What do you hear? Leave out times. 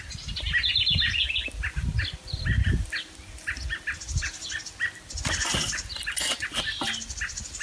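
Birds chirping and calling steadily, with a low rumble underneath.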